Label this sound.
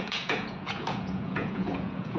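window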